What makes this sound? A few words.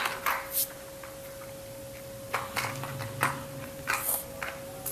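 toy cars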